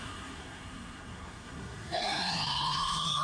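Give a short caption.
A CareCam speed-dome IP camera's built-in alarm siren is wailing, triggered by its motion and human detection. A falling sweep opens.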